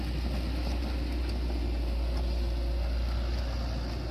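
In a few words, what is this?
diesel engine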